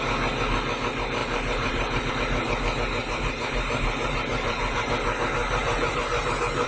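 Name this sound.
crane engine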